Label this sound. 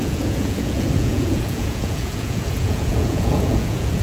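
thunder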